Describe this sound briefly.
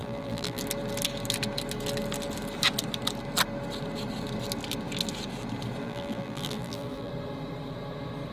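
A corkscrew being worked into a wine bottle's cork.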